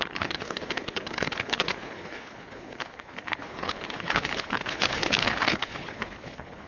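Wind buffeting the camera's microphone: a rough, rumbling rush that swells and eases in gusts, strongest about four and a half to five and a half seconds in, then easing near the end.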